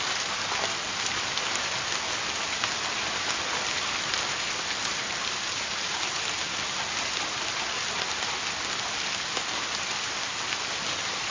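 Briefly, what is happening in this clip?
Steady rain falling.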